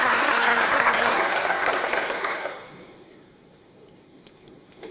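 Audience applauding, dying away a little under three seconds in and leaving quiet room sound with a few faint knocks.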